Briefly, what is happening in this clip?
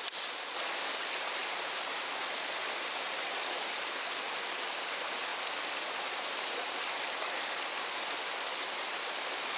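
Small waterfall spilling down granite ledges into a pool: a steady rush of falling water.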